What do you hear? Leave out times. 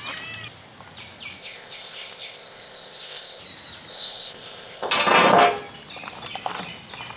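Outdoor rural ambience: a steady high-pitched insect drone with scattered bird chirps and faint handling clicks as live spiny lobsters are tied to sticks.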